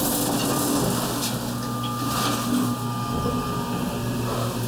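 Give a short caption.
Elevator car riding, a steady low hum of the running machinery.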